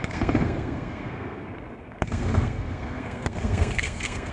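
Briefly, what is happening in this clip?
Fireworks display: aerial shells bursting in quick succession, a dense run of bangs with no pause between them.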